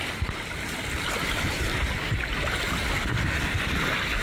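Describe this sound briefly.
Choppy reservoir water lapping and splashing in small waves, a steady wash of noise, over a low uneven rumble of wind on the microphone.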